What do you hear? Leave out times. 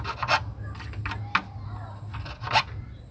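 Loose hacksaw blade, worked by hand, scraping and rasping inside a drilled hole in green bamboo in short, irregular strokes as it clears out the leftover fibres.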